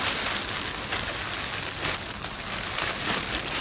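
Rustling and crinkling of a thin plastic bag and a plastic glove as dug-up dandelion roots and soil are put into the bag, with small scratchy rustles running throughout.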